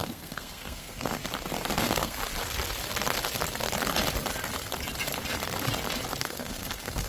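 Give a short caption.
Steady rain falling on wet ground, with scattered knocks and clatters as pieces of wood and rubble are picked up and moved.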